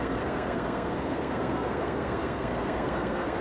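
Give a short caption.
A stainless-steel New York City subway train coming into an underground station and running past on the far track without slowing.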